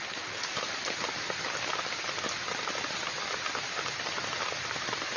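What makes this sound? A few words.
rain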